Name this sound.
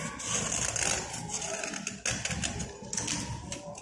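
slate pencil scraping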